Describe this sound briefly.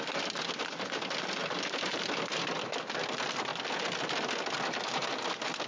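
Heavy rain pouring down in a dense, steady patter of drops.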